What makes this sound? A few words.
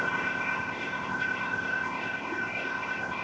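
crossing bell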